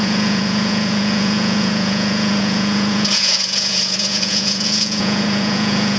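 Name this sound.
wood chipper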